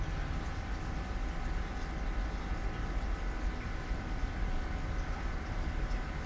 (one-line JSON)
{"title": "Utena, Lithuania, under the bridge, re-visited", "date": "2018-07-17 11:30:00", "description": "so, after 7 years, I try to make some kind of study of the same bridge again. some changes under the bridge - there's new pedestrian trail...I places omni mics and contact mic on bridge construction and the recordin is the mix of there sources", "latitude": "55.50", "longitude": "25.60", "altitude": "103", "timezone": "Europe/Vilnius"}